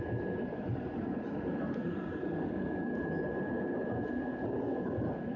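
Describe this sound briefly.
Madrid Metro Line 5 train running between stations: a steady rumble with a thin, steady whine above it throughout.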